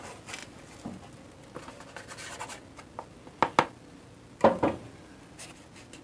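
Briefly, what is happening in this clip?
Plastic spatula scraping in a nonstick frying pan and knocking against a paper plate as an omelet is slid out onto it. Scattered scrapes with a few sharp knocks.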